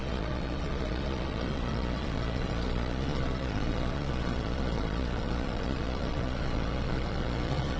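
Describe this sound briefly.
Kioti CK2610 compact tractor's three-cylinder diesel engine running steadily as the tractor drives along.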